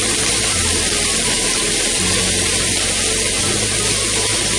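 Sliced onions, green chillies and curry leaves sizzling in hot oil in a kadai: a steady, even hiss.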